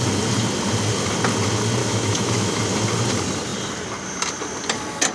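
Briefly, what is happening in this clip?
Silage round baler-wrapper running, turning a round bale in stretch film.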